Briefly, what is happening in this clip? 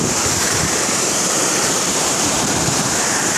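Sea surf washing and foaming over rocks along the shore: a steady rush of breaking waves, with wind buffeting the microphone.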